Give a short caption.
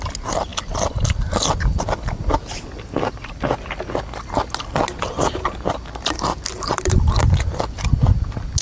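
Close-miked chewing and mouth sounds of a man eating, with irregular small clicks and smacks throughout.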